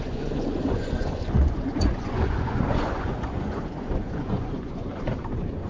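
Wind buffeting the microphone on a fishing boat at sea: a steady rough rumble, with a few light knocks.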